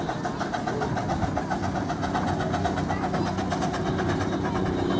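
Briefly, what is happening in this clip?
Small narrow-gauge steam locomotive working a passenger train, its exhaust giving rapid, even chuffs.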